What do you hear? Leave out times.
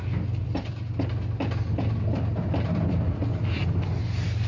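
Rear wheel of a 2002 Suzuki Katana 600 being turned by hand in sixth gear to rotate the engine over and line up the cam timing marks for a valve adjustment.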